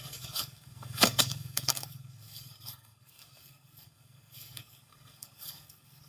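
A heavy wooden log tipped over and dropped onto grassy ground, landing with a quick cluster of sharp knocks about one and a half seconds in. A low steady hum runs underneath.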